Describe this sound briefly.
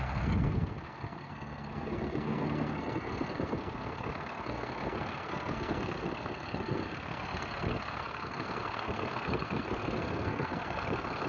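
Diesel engine of a medium-duty International 4300 box truck idling steadily under a wash of hissing noise.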